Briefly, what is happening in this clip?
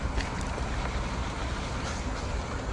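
Steady wind rush on the microphone and road rumble while riding a bicycle, with a few faint clicks and rattles here and there.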